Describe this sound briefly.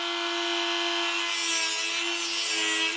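Small rotary tool with a cut-off disc running at high speed in a steady whine, with stretches of grinding hiss as the disc cuts through expanded stainless steel mesh.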